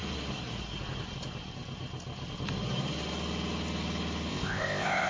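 Car engine running low and steady, heard from inside the vehicle, its note thickening a little about three seconds in. Near the end a person's voice begins to rise into a cry.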